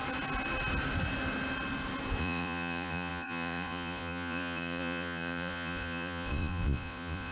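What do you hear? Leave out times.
Radio-controlled model helicopter with a diamond rotor head running, its rotor spinning as it hovers just off the ground: a steady whine with a high tone over a low hum.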